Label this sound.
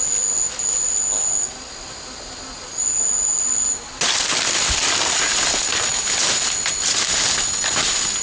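insect, footsteps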